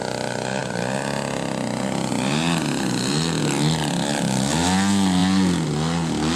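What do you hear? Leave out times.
Engine and propeller of a large radio-controlled aerobatic plane, revving up and down over and over as it hovers and manoeuvres low over the runway.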